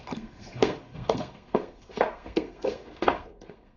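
Hurried footsteps, about two steps a second, fading away near the end.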